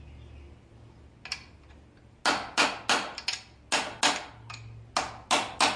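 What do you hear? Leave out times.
Hammer striking a driver tube to seat the crankshaft timing gear onto the crank snout of a Chevrolet 350 small-block V8.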